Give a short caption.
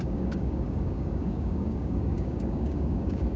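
Steady cabin noise of an airliner in flight: a low, even drone of engines and rushing air.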